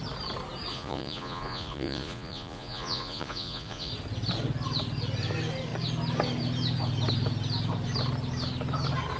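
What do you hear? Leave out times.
A brood of ducklings peeping nonstop, many short high falling peeps overlapping each other.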